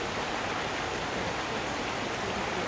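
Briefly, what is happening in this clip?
Steady rush of running water.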